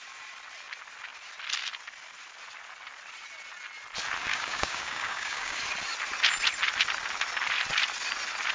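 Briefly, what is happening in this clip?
Garden rake being dragged through loose straw.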